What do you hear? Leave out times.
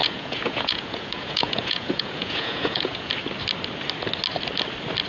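Footsteps on loose stones.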